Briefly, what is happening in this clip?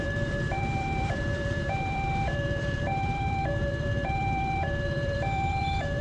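Railway level-crossing warning alarm sounding from the signal mast's loudspeaker.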